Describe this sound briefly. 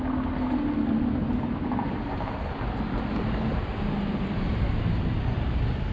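Street traffic: motor vehicle engines passing, over a steady low rumble.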